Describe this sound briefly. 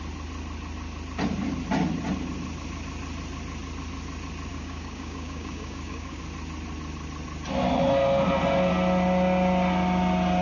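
Tractor engine idling steadily under the raised telescopic front loader.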